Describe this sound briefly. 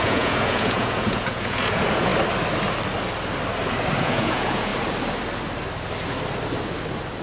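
Wind and small lake waves washing onto a sandy shore.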